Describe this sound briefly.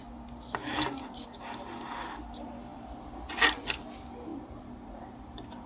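Hands and a plastic adjusting tool handling an open CD player's laser mechanism.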